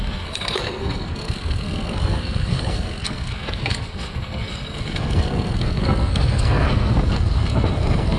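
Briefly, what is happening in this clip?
Mountain bike ridden along a dirt singletrack: wind buffets the camera microphone with a steady low rumble, tyres hiss over the dirt and leaf litter, and the bike gives sharp rattles now and then.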